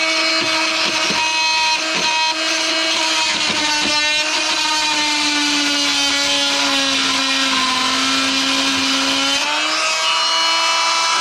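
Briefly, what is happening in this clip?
A small handheld power tool's motor running with a high whine while it grinds at rusted steel, its pitch sagging under load and recovering several times.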